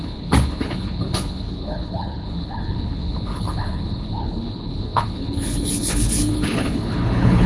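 Light clicks and knocks of small parts and cable being handled on a wooden workbench, the sharpest about half a second in, over a low steady background hum.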